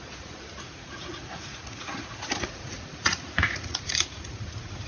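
Mostly near silence, with a few faint, short rustles and clicks from a clear plastic sheet and paper being handled on a craft mat, clustered between about two and four seconds in.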